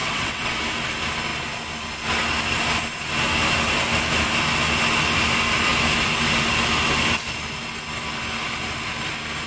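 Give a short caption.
Sawmill's large vertical band saw running and sawing through a big log: a steady, loud sawing noise with a high whine.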